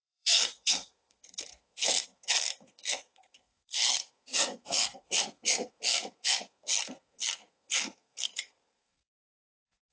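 Socket ratchet worked back and forth in short clicking strokes, about twenty of them. They are irregular at first, then come evenly at two to three a second, and stop a little over a second before the end. The ratchet is turning fasteners.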